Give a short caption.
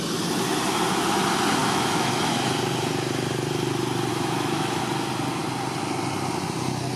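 Passing motor vehicle engine noise.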